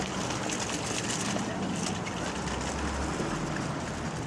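City street noise: a steady rumble of traffic with scattered rustling and clatter over it.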